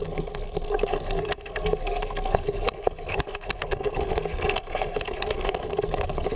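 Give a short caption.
Mountain bike riding down a dirt trail, heard from a handlebar-mounted GoPro: a steady rumble of wind and tyres on the ground, with frequent knocks and rattles as the bike bumps over the trail.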